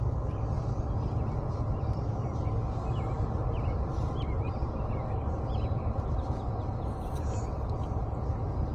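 Birds chirping, short quick calls scattered throughout, over a steady low rumble.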